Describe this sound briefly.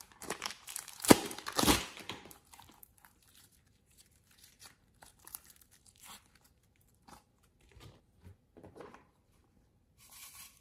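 Crinkling and rustling of a thin plastic piping bag as it is squeezed and peeled off soft clay, with squelches of the clay and slime.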